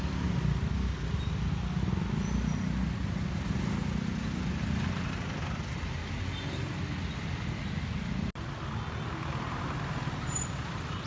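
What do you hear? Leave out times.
Heavy city traffic heard from a jeepney: engines of motorcycles, cars and trucks creeping along in a steady low rumble.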